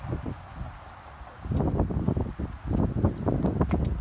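Wind buffeting the phone's microphone in irregular gusts, a low rumbling noise that grows stronger about halfway through.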